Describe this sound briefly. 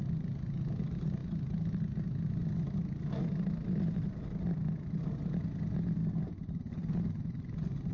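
Honda Foreman ATV's single-cylinder four-stroke engine running under way on a trail, its pitch rising and falling with the throttle.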